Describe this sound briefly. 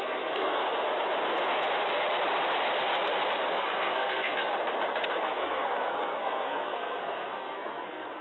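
MBTA commuter train approaching and passing at speed.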